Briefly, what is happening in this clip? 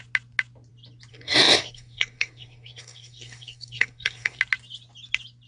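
Smartphone on-screen keyboard clicking as a word is typed: a short, sharp tick with each key tap, in quick irregular runs.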